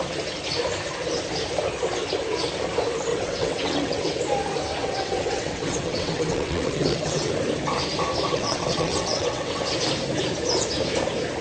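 Small birds chirping over and over over a steady background hiss.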